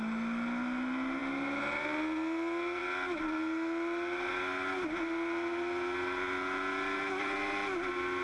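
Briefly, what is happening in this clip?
Motorcycle engine at speed on a lap, heard from a camera mounted on the bike over steady wind rush. Its note climbs in pitch.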